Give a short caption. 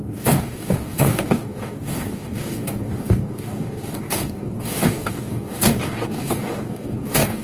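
Green mesh fishing net hauled and shaken by hand in a boat, with irregular knocks and rustles as the net and its gear strike the boat's side, over a steady low hum.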